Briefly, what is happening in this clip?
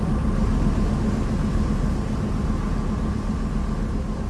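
Steady low drone and hiss of a vessel under way, its engine and churning wake, slowly fading out.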